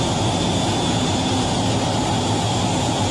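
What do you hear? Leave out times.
F/A-18 Hornet's twin jet engines running at high power while the jet waits on the carrier catapult, heard from inside the cockpit.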